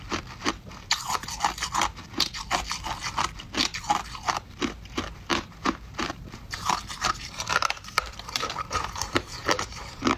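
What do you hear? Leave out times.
Hard crushed ice being bitten and chewed: a quick, unbroken run of sharp, crackly crunches.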